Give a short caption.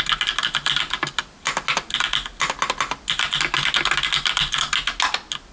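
Typing on a KBDfans Tofu 60% aluminium mechanical keyboard fitted with stock, unlubricated SP-Star Nana 65 g linear switches on an aluminium plate, with GMK keycaps.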